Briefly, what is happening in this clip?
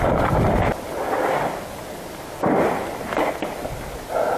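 Movement through dense undergrowth.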